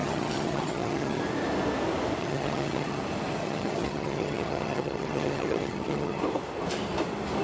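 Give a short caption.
Passenger coaches of a train hauled by a pair of ALCo YDM4 diesel locomotives rolling past and pulling away, a steady rumble of wheels on rail with occasional sharp clicks, slowly fading as the train recedes.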